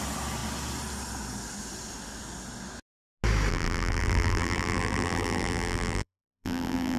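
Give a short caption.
City buses passing and pulling away in street traffic, their engines revving up as they accelerate, in several short clips cut together with brief silent gaps between them.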